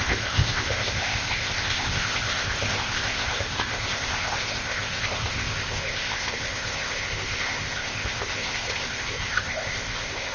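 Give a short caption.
Koi pond water running steadily, a constant trickling, streaming flow.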